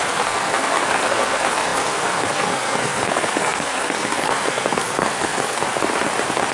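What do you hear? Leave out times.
Steady rain falling on foliage and a wet paved path, with many close individual drips standing out over the even hiss of the downpour.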